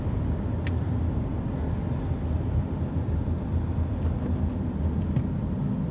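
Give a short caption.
Steady road and engine rumble heard from inside a moving car's cabin.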